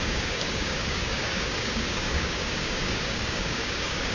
11:25 Berlin Bürknerstr., backyard window, short early autumn thunderstorm and rain
(remote microphone: AOM5024HDR | RasPi Zero /w IQAudio Zero | 4G modem
Berlin, Germany, September 2021